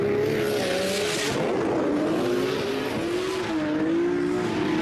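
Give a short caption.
Nissan S14 drift car's 2JZ straight-six revving hard up and down at high rpm, heard from inside the cabin with a heavy low rumble and tyres squealing.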